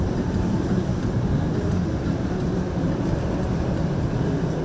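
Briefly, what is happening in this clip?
Motorboat engines running steadily: a continuous low rumble with a steady low hum through it.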